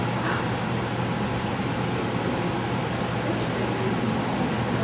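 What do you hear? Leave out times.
Steady room ambience of a large hall: a constant low hum under faint, indistinct background chatter.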